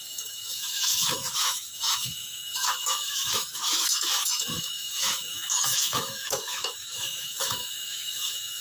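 Slotted metal spatula scraping and tapping on a flat griddle (tawa) as a roti is pressed and turned while it roasts, in irregular clicks and scrapes over a steady hiss.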